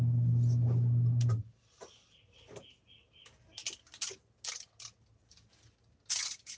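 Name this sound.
washing machine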